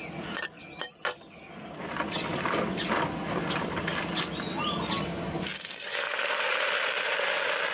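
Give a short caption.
A metal ladle scrapes and clanks against a wok as chopped garlic fries.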